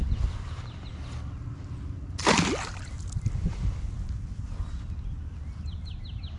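A Ned rig cast into a pond: one quick splash about two and a half seconds in as the lure hits the water, over a low rumble of wind on the microphone.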